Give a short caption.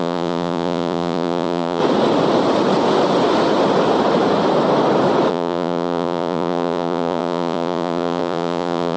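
Ocean waves: a loud, steady wash of surf noise that holds an even level, with no distinct wave breaks standing out.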